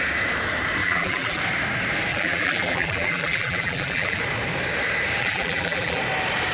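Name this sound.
jet engine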